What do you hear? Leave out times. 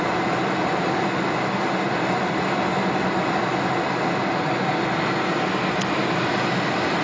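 Steady cabin noise of a KLM Boeing 747 on approach, heard from a window seat over the wing: jet engines running and air rushing past the fuselage.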